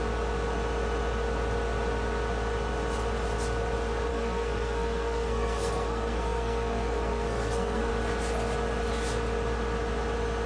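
Steady electrical hum made of several steady tones over a low rumble, with a few faint short ticks scattered through the middle.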